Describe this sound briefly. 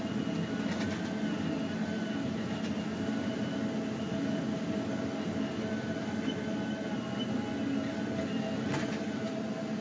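Volvo 3329FM feller buncher's diesel engine running steadily under load, with hydraulic whine that shifts in pitch as the Satco 630 felling head is worked. A few short sharp knocks.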